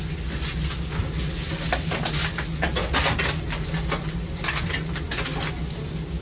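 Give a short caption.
Fish sizzling on a grill grate, with a metal spatula scraping and clinking against the grate and the metal serving plates in irregular clicks.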